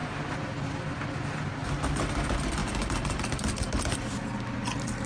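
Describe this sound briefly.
A glass cognac bottle rolled and pressed over pizza dough on a wooden counter, with low rumbling, scraping and light knocks, over a steady low hum.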